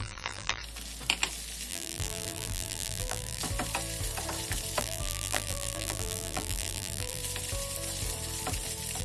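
Chopped spinach sizzling in oil with sautéed onion in a frying pan, the sizzle starting about half a second in, while a wooden spatula stirs it with many short clicks and scrapes against the pan.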